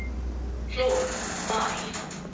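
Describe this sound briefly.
Schindler 3300 machine-room-less traction elevator.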